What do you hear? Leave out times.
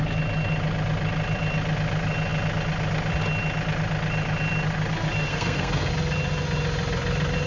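John Deere compact tractor's diesel engine running steadily, heard from the operator's seat.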